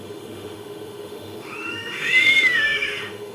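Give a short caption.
Two cats yowling at each other in a face-to-face standoff, the drawn-out moaning of a cat confrontation.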